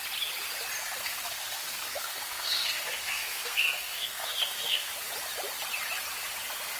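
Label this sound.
stream and birds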